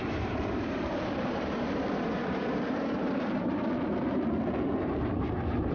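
Twin RB199 turbofan engines of a Panavia Tornado GR4 jet, a loud steady jet roar as the aircraft passes low and climbs away.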